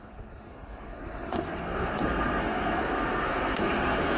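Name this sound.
jet engine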